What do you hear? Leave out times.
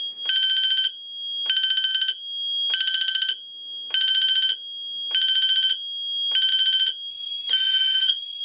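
Fire alarm signal from a releasing panel in alarm after its manual pull station is pulled.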